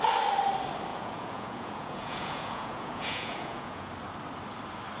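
A climber breathing hard while lying on the mat after a boulder attempt: a loud sighing exhale that falls in pitch just after the start, then two more heavy breaths about two and three seconds in, over a steady rushing background of gym air-handling noise.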